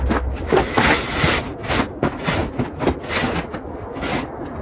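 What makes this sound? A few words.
broom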